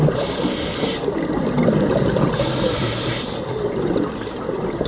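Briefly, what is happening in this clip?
Scuba diver breathing through a regulator underwater.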